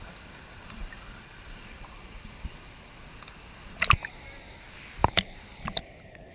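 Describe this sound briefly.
Steady rush of a waterfall heard from a camera at the surface of its plunge pool, with water lapping at the camera.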